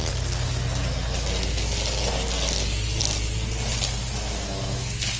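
String trimmer (weed eater) engine running steadily at low speed: a low hum with slowly wavering overtones, under a light hiss with brief rustles.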